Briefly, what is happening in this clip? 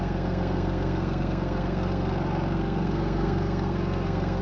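1942 Caterpillar D2's two-cylinder gasoline pony engine running steadily.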